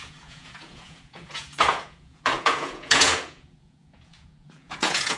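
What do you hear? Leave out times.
Hard plastic printer cover being lifted off an HP LaserJet 4250 and handled: a handful of short plastic scrapes and clatters.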